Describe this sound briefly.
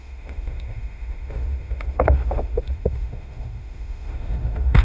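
Low, steady underwater rumble heard through a camera mounted on a speargun.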